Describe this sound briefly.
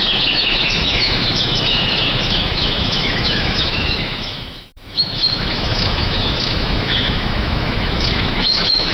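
Woodland birds singing, many short chirps and trills, over the steady hiss of a trail camera's microphone.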